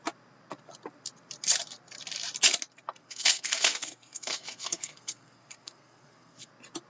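Trading cards handled by hand: light clicks and taps as cards are flicked and set down, with two longer rustling scrapes of cards sliding against each other about one and a half and three and a half seconds in.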